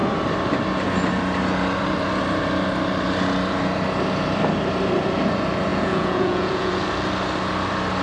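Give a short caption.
Diesel engines of a Jordan spreader and the Canadian Pacific SD30C-ECO locomotive pushing it, running steadily as the work train moves along the track.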